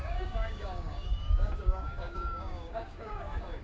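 Distant players' and onlookers' voices calling out across an open field, including one long drawn-out call, with wind rumbling on the microphone.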